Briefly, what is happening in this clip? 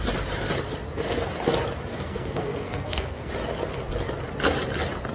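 Eating noises close to the microphone: an irregular run of small clicks and crackles from chewing and handling fast food and its paper packaging.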